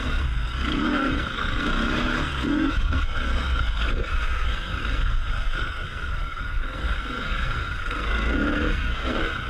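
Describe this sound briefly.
Enduro motorcycle engine running while the bike rides over a rough, rocky trail, with clatter and scraping of the bike over rocks and brush.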